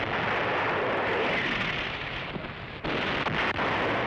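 Naval gunfire and shell explosions: a continuous rumbling roar with a few sharp reports. It dips briefly about three seconds in, then comes back abruptly.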